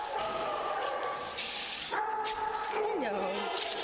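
Several dogs whining and barking together, with long held whines and a falling call about three seconds in.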